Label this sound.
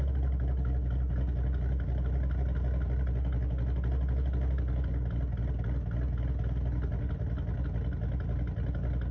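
car engine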